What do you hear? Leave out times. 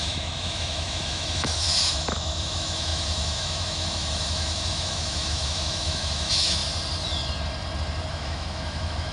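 Diesel locomotive switching cars in a rail yard, heard from a distance as a steady low rumble.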